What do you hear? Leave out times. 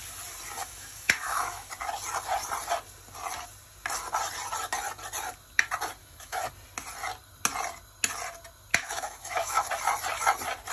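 Sarson ka saag sizzling in hot tadka oil in a pan as it is spooned in from the tin and stirred with a spatula.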